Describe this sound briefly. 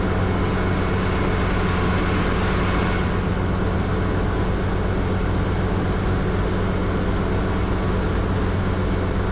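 Hughes 269 light helicopter in cruise flight, heard from inside the cockpit: the steady drone of its piston engine and rotors.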